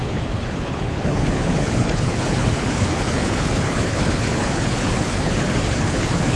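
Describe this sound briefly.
Steady rushing outdoor noise.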